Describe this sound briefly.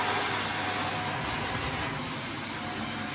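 Shark upright vacuum cleaner running steadily, sucking through its hose and hand tool, with a steady whine.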